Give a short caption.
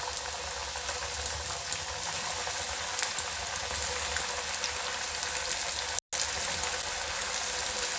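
A chicken piece coated in flour and oats deep-frying in hot oil in a kadai.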